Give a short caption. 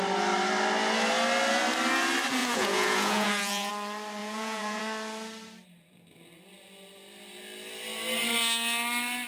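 Rally car engines running at high revs on a tarmac stage, the pitch rising and falling through gear changes and lifts.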